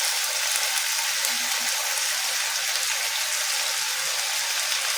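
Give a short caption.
Vegetables and tofu sizzling steadily as they are stir-fried in a nonstick wok, turned with a silicone spatula that gives a few soft knocks against the pan.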